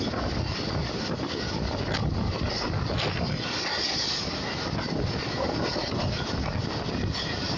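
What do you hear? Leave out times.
Passenger train coach running along the track, heard from its open doorway: a steady rumble and rush of steel wheels on the rails.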